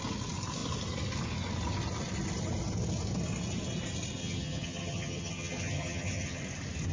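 Rain falling steadily, a continuous hiss of water.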